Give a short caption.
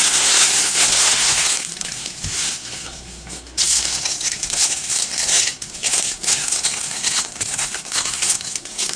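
Foil trading-card pack wrappers crinkling and tearing in irregular stretches as basketball card packs are handled and ripped open.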